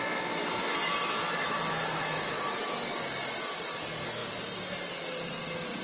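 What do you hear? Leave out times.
Siemens 1PV AC motor and Netgain Warp 9 DC motor running coupled on a test stand: a steady electric whine and hiss that slowly gets quieter as the AC controller applies regenerative braking.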